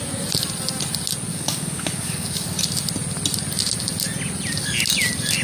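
Scattered light clicks and taps as a cast net's weighted hem is handled and sorted, over a faint steady low hum. A few short bird calls come in about five seconds in.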